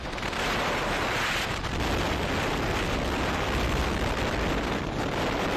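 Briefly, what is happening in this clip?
Heavy wind rushing and buffeting on the microphone of a motorcycle riding at highway speed, with road and vehicle noise underneath. It is loud and steady throughout.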